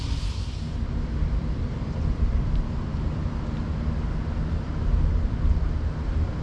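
Wind rumbling on the microphone outdoors. A higher hiss over it stops abruptly after about a second and a half.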